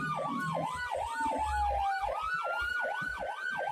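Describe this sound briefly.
Emergency responder vehicle's siren wailing.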